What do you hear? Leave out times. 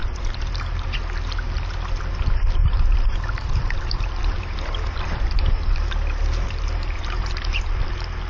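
Water from a birdbath fountain bubbling and trickling over rocks, with a low, uneven rumble underneath that swells a few times.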